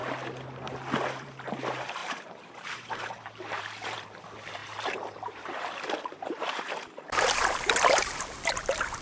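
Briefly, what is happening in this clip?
Lake water lapping and sloshing in the shallows over stones, with a faint steady low hum in the first part.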